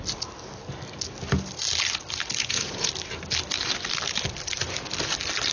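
Foil wrapper of a trading-card pack crinkling and tearing as it is opened by hand. A few scattered crackles at first, then dense crinkling from about two seconds in.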